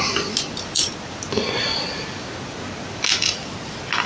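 A few light clicks of small lock pins and springs being handled with tweezers and set down on a pin tray while a lock cylinder is disassembled, the loudest about a second in and again near the end, over near silence.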